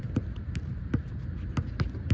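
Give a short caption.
A flat, underinflated basketball being dribbled and bounced on a hard court: a run of short, irregular thuds over a steady low hum.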